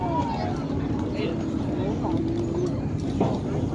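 Voices of players and spectators talking at a distance over a steady outdoor background, with one sharp knock about three and a half seconds in.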